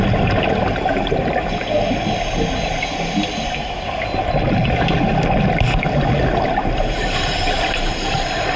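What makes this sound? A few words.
scuba bubbles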